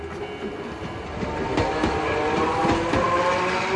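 A train passing close by, getting louder about one and a half seconds in, with the clatter of wheels on the rails and steady tones over the rumble.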